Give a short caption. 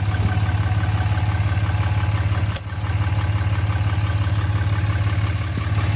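Dodge Ram 2500 pickup's engine idling steadily, heard from underneath the truck.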